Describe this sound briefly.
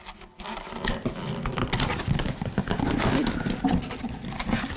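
Cardboard box being opened by hand.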